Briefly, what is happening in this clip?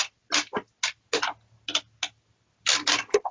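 Small pebbles clicking as they are picked up and set down one by one on a glass tabletop: irregular sharp clicks, often two or three close together, with short pauses between.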